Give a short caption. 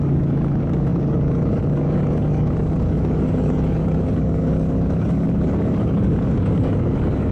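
Motorcycle engine running at a steady cruise, its note holding nearly constant, over an even rush of wind and road noise.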